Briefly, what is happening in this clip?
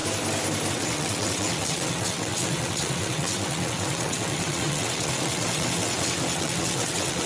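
Azone AZ-SP300 paper-straw packing machine running at speed: a steady motor hum with a fast, even clatter from its wrapping and sealing mechanism.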